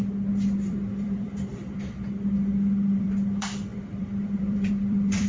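Inside a moving passenger train carriage: a steady hum over a running rumble, with irregular sharp clacks and knocks from the running gear and carriage.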